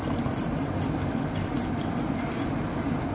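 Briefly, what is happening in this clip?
Cat chewing and nibbling at cooked corn on the cob.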